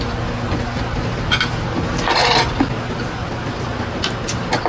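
Eating sounds at a table: fingers and fingernails picking fish flesh off a ceramic plate, making small clicks and taps, with a louder brief clatter a little past two seconds in. A steady low hum sits underneath.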